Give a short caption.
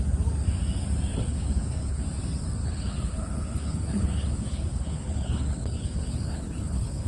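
Crickets chirping in a steady, high-pitched chorus.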